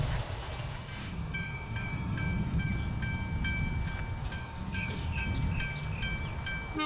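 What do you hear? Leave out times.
Two blasts of a locomotive whistle approaching.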